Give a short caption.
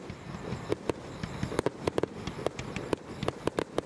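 Star mine fireworks display.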